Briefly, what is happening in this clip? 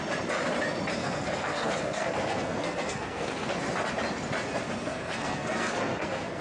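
Covered grain hopper cars rolling slowly past on jointed track, their wheels clicking and knocking over the rail joints and crossing in an irregular beat, with brief high squeals now and then.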